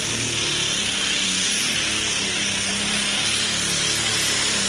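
Super stock pulling tractor's turbocharged diesel engine running at full power as it drags the weight-transfer sled down the track: a steady, high-pitched engine and turbo noise.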